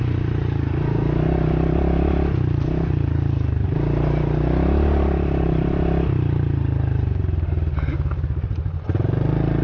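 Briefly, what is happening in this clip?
Dirt bike engine running while being ridden, its pitch rising and falling as the throttle is worked.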